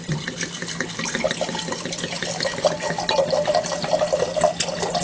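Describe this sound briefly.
Red wine poured from a bottle into a large wine glass.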